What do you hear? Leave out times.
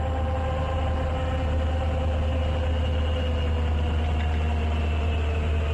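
A freight train hauling loaded ballast hopper cars approaches and rolls through a grade crossing.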